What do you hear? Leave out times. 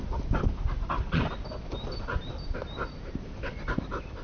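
Mixed-breed dog panting hard as it runs and leaps for a ball, with irregular scuffs and thuds of movement on grass.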